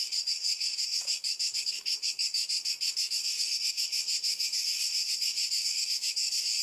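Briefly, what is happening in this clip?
A steady, unbroken chorus of cicadas, a dense rapid buzzing that holds at one level throughout.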